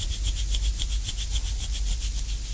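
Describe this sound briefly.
Thumbs and fingers kneading the oiled sole of a bare foot during reflexology massage: a fast, even run of soft rubbing strokes on skin.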